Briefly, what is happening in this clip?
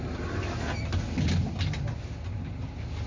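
City bus running, heard from inside the cabin: a steady low drone that shifts in pitch with speed.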